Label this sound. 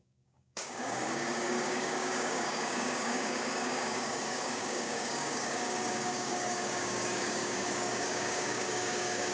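vacuum cleaner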